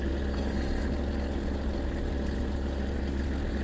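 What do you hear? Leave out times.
Crane-manipulator truck's engine idling steadily.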